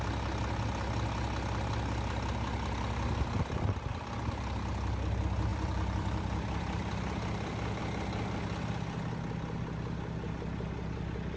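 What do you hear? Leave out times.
Mack Granite dump truck's diesel engine idling steadily, with a steady high whine over the low idle.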